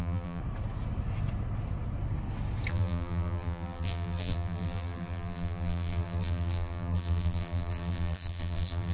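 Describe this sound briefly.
Steady low rumble of a car running, heard inside the cabin, with scattered crinkles of a paper burger wrapper and chewing on top.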